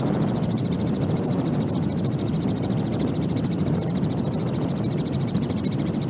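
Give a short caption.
Helicopter running steadily, heard from aboard the helicopter carrying the camera: a constant rotor and engine noise.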